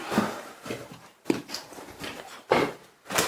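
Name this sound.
footsteps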